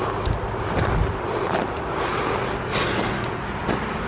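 Steady high-pitched chorus of insects, with a few soft footsteps on a gravel path.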